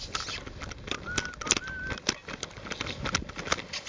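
Dog sled moving over packed snow: runners scraping and crunching with irregular crackles, and wind rumbling on the microphone. Two brief high squeals come about one and a half seconds in.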